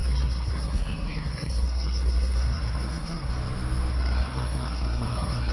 in the Park, Traffic sound, Insects sound, sound of the birds